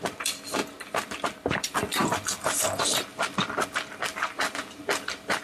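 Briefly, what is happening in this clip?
Close-up mouth sounds of eating raw scallop: wet chewing, slurping and smacking, a quick irregular run of clicks throughout.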